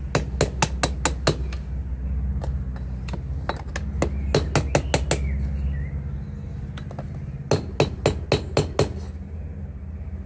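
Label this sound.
hammer on anvil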